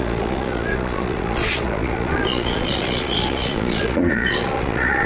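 Small birds chirping and twittering now and then over a steady low background hum, with a short rustle about a second in and a dull thump about four seconds in.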